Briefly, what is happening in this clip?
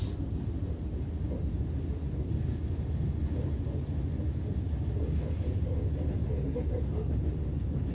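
ES2G Lastochka electric train running at speed, heard from inside the carriage: a steady low rumble of wheels on rail. Three short sharp clicks stand out, spread through it.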